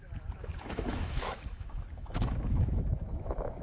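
Wind on the microphone and water splashing and lapping against a stand-up paddle board, with two louder bursts of noise about one and a half and two and a half seconds in.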